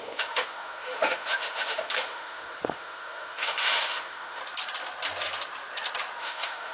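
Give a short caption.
Woodworking at the bench: light knocks and clicks of wooden pieces and hardware being handled.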